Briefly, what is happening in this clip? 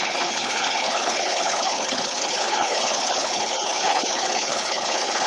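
Bowl gouge cutting the inside of a monkey puzzle bowl spinning on a wood lathe: a loud, steady scraping rush with a few steady tones.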